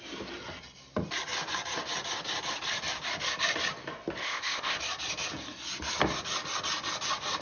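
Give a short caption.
Hand sanding: sandpaper wrapped around a wooden block rubbed in quick back-and-forth strokes against a round wooden board and its edge.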